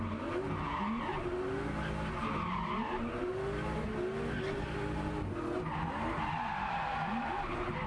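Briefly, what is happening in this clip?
Turbocharged 1UZ-FE Lexus V8 in a Nissan 200SX drift car, heard from inside the cabin, revving up and down again and again through a drift run and held steady at times, with tyres skidding and squealing.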